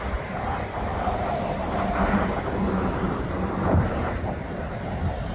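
Heavy semi-trailer truck driving past on a highway: steady engine and tyre noise. A brief low thump comes about three and a half seconds in.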